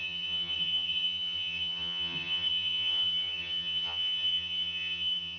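Club Car electric golf cart's reverse warning buzzer sounding one steady, high-pitched tone, with a faint low hum beneath it. The buzzer sounds because the speed controller's capacitor is being discharged, with the key on and the accelerator pressed.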